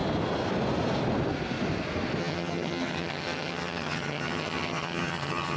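Wind rushing over the microphone during a ride on an electric dirt bike, with a faint motor whine that rises and falls in pitch a couple of times.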